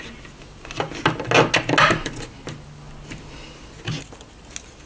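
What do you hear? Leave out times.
Hard plastic parts of a 3D-printed PET-G reel rack being handled and pushed together: irregular clicks, knocks and short scraping rubs, with a few sharper knocks in clusters.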